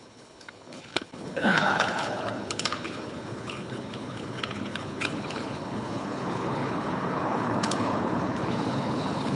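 A microfibre cloth being rubbed and pushed around a motorcycle's engine, a steady rustling that starts about two seconds in and grows a little louder, with a few sharp clicks through it.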